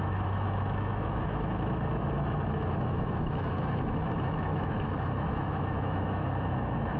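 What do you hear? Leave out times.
Small motorcycle's engine running steadily while riding, a constant low hum under a haze of road noise.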